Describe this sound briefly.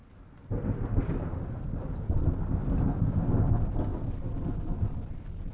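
A roll of thunder over falling rain.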